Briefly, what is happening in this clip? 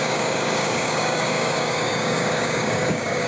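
Small petrol engines of greens-maintenance machines, a Toro ProCore aerator and a walk-behind Jacobsen greens mower fitted with a Core Hog core collector, running steadily.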